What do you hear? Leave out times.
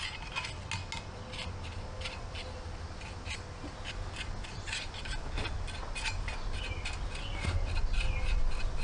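Homemade cylindrical steel hole-digging tube twisted and worked down into sandy soil: gritty scraping and clicking of sand and grit against the metal.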